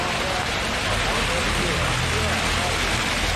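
Steady splashing and hiss of an outdoor fountain's falling water, growing slightly louder toward the end.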